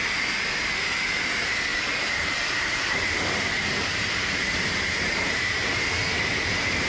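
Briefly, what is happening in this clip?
Self-serve car wash high-pressure rinse wand spraying water onto a car's paint.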